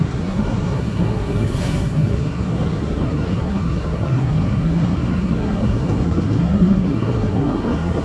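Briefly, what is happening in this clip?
Steady low engine and road rumble of a moving vehicle, heard from on board.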